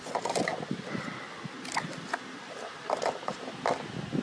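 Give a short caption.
Plastic sport-stacking cups being stacked and unstacked at speed on a wooden table.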